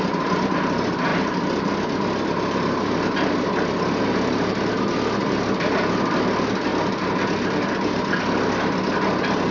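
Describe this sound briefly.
4.1-litre Chevrolet straight-six engine, just fired up, running steadily.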